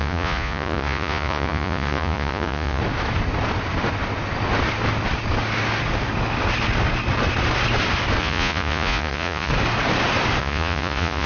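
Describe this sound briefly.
Wind rushing over the microphone of a moving 1999 Yamaha YZF-R6, with the bike's inline-four engine running steadily underneath.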